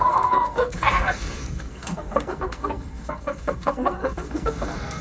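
Flock of laying hens clucking quietly, one holding a long, steady call for about the first second. Light scratching and ticks follow, from birds pecking in the wood-shaving bedding and at the feeders.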